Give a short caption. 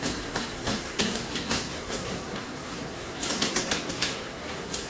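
Whiteboard duster being wiped across a whiteboard, a run of short, irregular rubbing strokes.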